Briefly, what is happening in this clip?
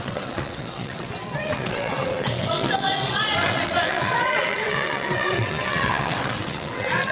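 A basketball bouncing on a hardwood gym floor during play, under a steady mix of players' and spectators' voices calling out, echoing in a large hall.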